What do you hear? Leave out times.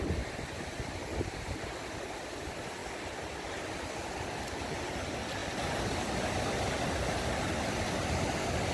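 A steady rushing noise that fills most of the stretch.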